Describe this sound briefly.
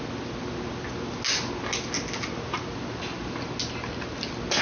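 Cooked king crab and mussel shells being cracked and pulled apart by hand. There are a few sharp cracks and clicks.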